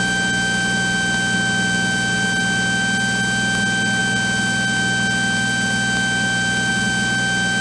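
Cessna 182T Skylane's six-cylinder engine and propeller at full power on a go-around climb-out, a steady low drone with a steady high-pitched whine over it.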